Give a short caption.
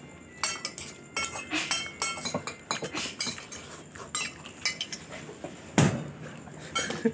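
Metal cutlery clinking and scraping against a plate while noodles are eaten: light, irregular clinks.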